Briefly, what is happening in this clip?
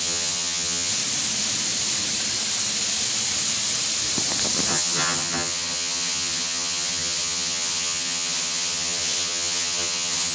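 Steady high-pitched drone of an insect chorus from the streamside vegetation.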